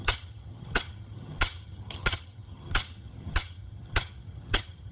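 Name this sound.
hammer on anvil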